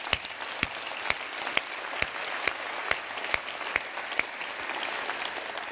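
Audience applause, with one person clapping close to the microphone about twice a second. The close claps stop about four and a half seconds in, and the applause then fades.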